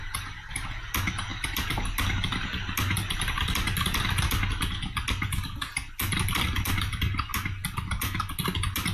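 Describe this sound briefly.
Fast continuous typing on a mechanical keyboard with lubed Gazzew Boba U4 silent tactile switches and Maxkey doubleshot SA-profile keycaps: a dense, irregular clatter of keystrokes.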